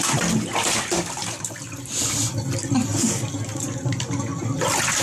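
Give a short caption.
A dog pawing and splashing in a filled bathtub: a continuous run of splashes and sloshing.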